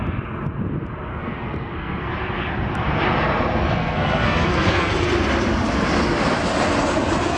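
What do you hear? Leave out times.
Boeing 737-700 jet airliner's CFM56 turbofan engines on landing approach, passing low overhead.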